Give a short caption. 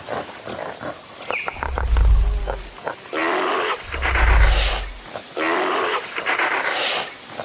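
Indian rhinoceroses vocalising while mating, the bull mounted on the female.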